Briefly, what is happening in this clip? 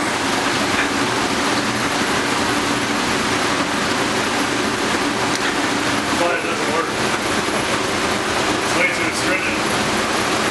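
Steady, loud drone of a commercial kitchen's exhaust hood fan running, an even rumble with a low hum that does not let up, with faint muffled vocal sounds from the person now and then.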